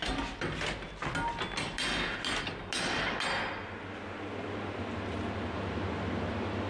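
A run of sharp metallic knocks and clanks, loudest about one and a half and two and a half seconds in, as a heavy walk-in cold room door is unlatched and swung open. A steady low hum runs underneath and is all that remains in the second half.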